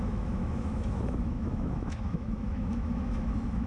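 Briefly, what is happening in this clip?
Steady, loud rush of wind over a bicycle-mounted camera's microphone, mixed with the rumble of road-bike tyres on asphalt while riding at race speed in a bunch.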